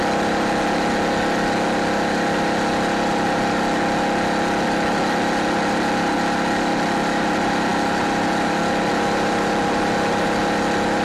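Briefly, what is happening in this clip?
Phatmoto Rover motorized bicycle's 79cc four-stroke gas engine running steadily under way.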